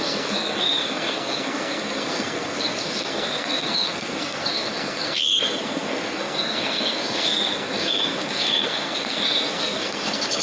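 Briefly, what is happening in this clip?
Wild birds calling and chirping over a steady background hiss.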